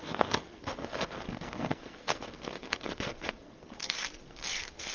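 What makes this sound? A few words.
footsteps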